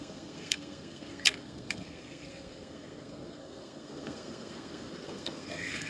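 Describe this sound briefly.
Steady low rumble of wind and water around an open fishing boat, with a few sharp clicks.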